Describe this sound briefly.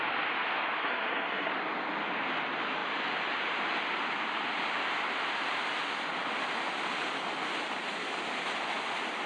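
Boeing 737-800's CFM56-7B turbofan engines at taxi power.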